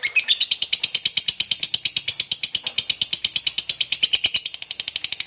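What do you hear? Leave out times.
Lovebird giving 'ngekek panjang', a long unbroken chattering trill.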